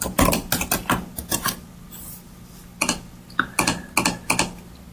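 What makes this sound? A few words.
computer keyboard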